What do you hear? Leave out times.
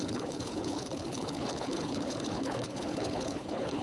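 Steady rushing drone of a vehicle travelling down a winding road, picked up by a camera mounted on it. The loudness wavers without breaks.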